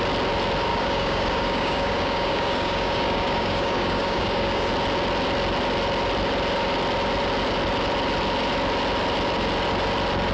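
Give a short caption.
Motorcycle engine running loud and steady at cruising speed, heard from the moving bike, with a steady rush of air and road noise.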